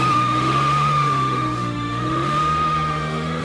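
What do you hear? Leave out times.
KTM 790 Duke's twin-cylinder engine revving up and down over and over, pitch rising and falling, with tyres squealing as the motorcycle is spun and drifted on tarmac.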